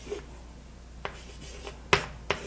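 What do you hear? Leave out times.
Chalk writing on a blackboard: short, irregular taps and strokes of the chalk, faint, with quiet gaps between them.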